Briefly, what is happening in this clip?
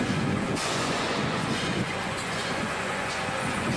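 New Holland skid-steer loader's engine running steadily as the machine works with its forks.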